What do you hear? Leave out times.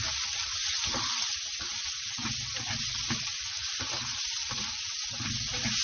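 Chopped onions and mustard seeds sizzling steadily in hot oil in a nonstick frying pan, with a plastic spatula stirring and scraping them around the pan.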